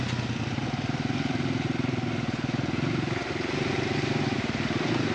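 Honda XR100's small air-cooled four-stroke single running at a steady part throttle as the dirt bike rides through slush and standing water.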